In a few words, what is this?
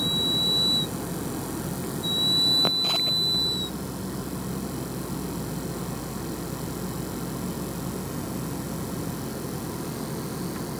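car valve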